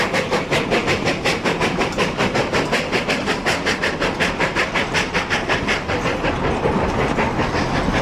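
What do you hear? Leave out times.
Narrow-gauge steam locomotive, a Durango & Silverton K-36 class 2-8-2, rolling close past with a rapid, even beat.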